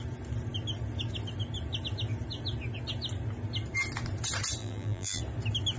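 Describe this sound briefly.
Five-day-old Barred Rock and Australorp chicks peeping steadily, in short high chirps over a low steady hum.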